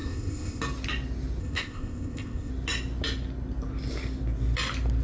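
A toddler's spoon clinking and scraping in a stainless-steel bowl, with about seven short, irregular clinks as she scoops food.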